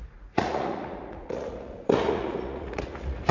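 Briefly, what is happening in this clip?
Soft tennis rally.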